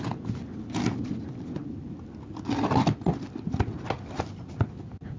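Cardboard shipping box being cut open with a craft knife: faint scratchy strokes of the blade slitting the packing tape, then cardboard flaps being pulled open, with a sharp click a little past two and a half seconds in.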